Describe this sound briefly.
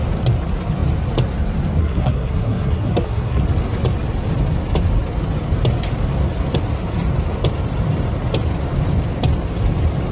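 A car driving through a flooded street, heard from inside the cabin: a steady low rumble of engine and tyres through water.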